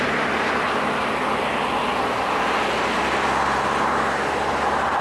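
Boeing 737-500's CFM56-3 turbofan engines running at taxi idle, a steady rush of jet noise that holds level throughout.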